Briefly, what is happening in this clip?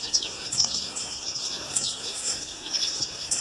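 Many birds chirping at once: a dense, continuous chorus of short, high chirps, each dropping quickly in pitch.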